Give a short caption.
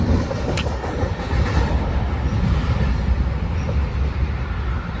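A BNSF freight train of tank cars rolling away down the track.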